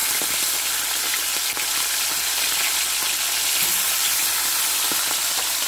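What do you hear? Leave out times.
Whole Indian mackerel (hasa-hasa) frying in hot canola oil in a metal wok over medium-high heat: a steady sizzle, with a faint tick now and then.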